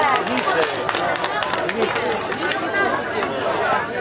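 Several people talking at once, a babble of overlapping voices with no one speaker standing out.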